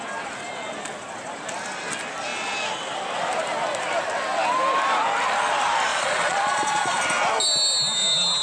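Football crowd yelling and cheering from the stands, growing louder in the middle as the ball carrier breaks toward the sideline. Just after the tackle near the end, a referee's whistle blows for about a second, blowing the play dead.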